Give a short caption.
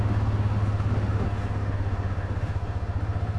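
An engine running steadily with a low, even drone, the sort of small motor on a farm utility vehicle.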